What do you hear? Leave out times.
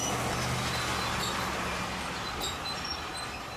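Unseen passenger train on the Black River & Western Railroad, its diesel locomotive and cars rumbling with a low engine drone.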